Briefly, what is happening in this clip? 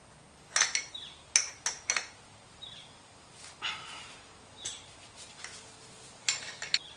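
Irregular metal clicks and clanks of a chain breaker tool being fitted and worked against a stuck transmission shift linkage pin, with a few louder knocks that ring briefly and clusters of quick clicks.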